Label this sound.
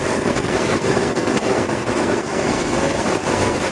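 motorcycle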